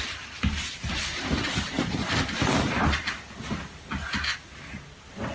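Irregular soft knocks, thumps and rustling of clothes and bedding as a child moves about and climbs onto a bed.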